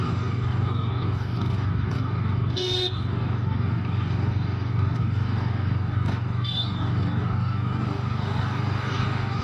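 Moving vehicle's engine and road noise heard from inside the cabin as a steady low drone, with a short horn honk about two and a half seconds in.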